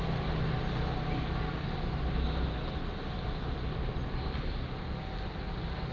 Guozhong Rd., Jinsha Township - In front of convenience stores
Small towns, In front of convenience stores, Traffic Sound